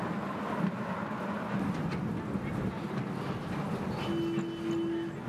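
Ride-on miniature train running, heard from aboard: a steady rumble of wheels on the rails with scattered light clicks. A short steady tone sounds about four seconds in and lasts about a second.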